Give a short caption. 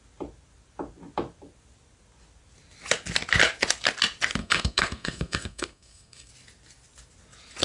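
A deck of tarot cards being shuffled.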